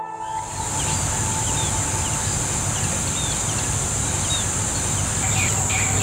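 Steady high-pitched insect drone with short, scattered bird chirps over it.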